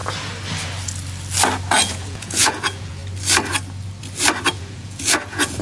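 A broad-bladed knife chopping spring onions on a cutting board: a sharp knock about once a second, over a low steady hum.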